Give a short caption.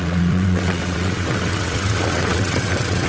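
Auto-rickshaw engine running while under way, heard from inside the open passenger cabin as a steady low hum over a constant hiss.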